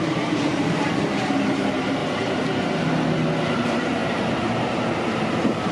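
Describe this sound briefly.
Sydney Trains Waratah electric train coming into the platform.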